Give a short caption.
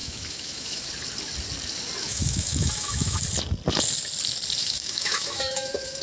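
Water splashing and sloshing in an aluminium bucket as a hand is washed in it, with fish sizzling faintly in a wok alongside.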